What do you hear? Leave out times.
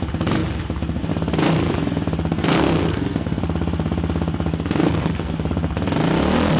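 Yamaha Raptor 700's single-cylinder four-stroke engine running through a new Big Gun EVO R dual exhaust on its first start, idling steady with a deep, throaty note.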